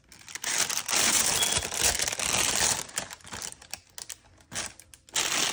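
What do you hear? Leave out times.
A cardboard sneaker box and its tissue-paper wrapping being handled. First come scattered rubs and knocks.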